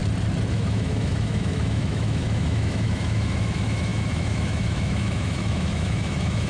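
Small garden tractor's engine running steadily as it drives slowly past at close range, with a thin steady whine above the engine note.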